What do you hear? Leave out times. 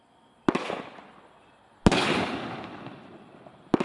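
Brothers Pyrotechnics 'Honky Tonk Town' 500 g nine-shot firework cake firing.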